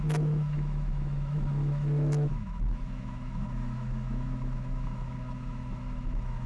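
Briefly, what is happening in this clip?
Kawasaki Ninja 1000's inline-four engine running through a Vanessa & Hyman aftermarket exhaust under way, recorded very loud and distorted in the low end by a Yi action camera whose microphone was loose in its housing.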